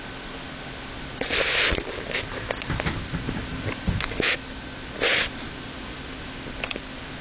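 Sleeping cat snuffling: a few short breathy sniffs among several sharp clicks, over a faint steady hum.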